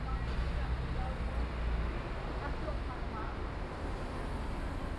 Oslo, Bispegata, Road traffic
Norway, Oslo, road traffic, cars, buses, binaural